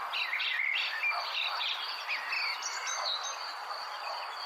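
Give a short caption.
Many songbirds chirping and singing in quick, overlapping phrases, over a steady high-pitched tone and a soft hiss.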